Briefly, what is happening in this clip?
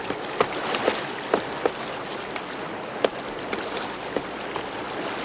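Creek water running over rocks, with scattered sharp clicks and knocks of feet and loose stones on the boulders.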